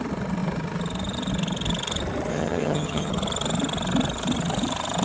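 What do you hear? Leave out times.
Yamaha outboard motor running at idle: a steady low hum with a thin high whine that cuts in and out, growing slightly louder.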